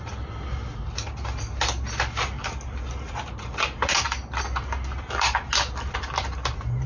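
Small plastic and cardboard packaging of a spark plug thread-repair insert kit being handled and opened by hand: irregular light clicks and crackles, with a few sharper snaps about two, four and five and a half seconds in, over a low steady hum.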